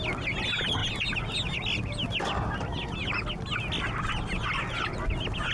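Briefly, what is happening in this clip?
A flock of young turkeys feeding.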